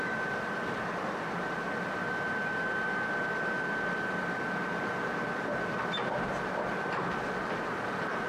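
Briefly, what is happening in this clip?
Ichibata 5000-series electric railcar creeping slowly up to a coupled train, with a steady high whine from the standing trains' equipment.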